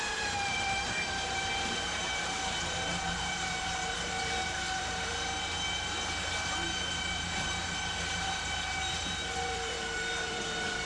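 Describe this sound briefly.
Glass-bottom tour boat's motor running underway: a steady whine over a low hum.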